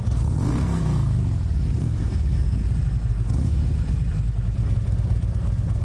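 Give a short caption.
Harley-Davidson 2014 Street Glide Special's Twin Cam 103 V-twin running through a Vance & Hines X-pipe with twin slash-cut dual mufflers.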